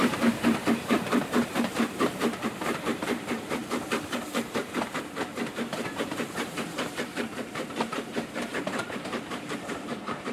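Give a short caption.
A steam train passing.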